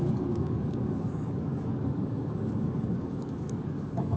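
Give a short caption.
Steady road and tyre noise with engine hum from a Haval Jolion crossover being driven, heard from inside the car.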